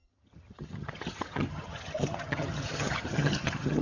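Water splashing as a person wades through shallow lake water, a run of short splashes that fades in about half a second in and grows louder.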